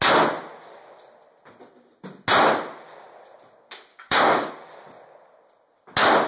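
Heckler & Koch P7 9mm pistol firing four single shots, roughly two seconds apart, each followed by a short echoing decay.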